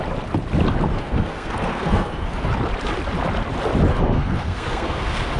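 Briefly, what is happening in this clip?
Kayak paddle blades dipping and splashing in choppy sea water in repeated strokes, with wind buffeting the microphone.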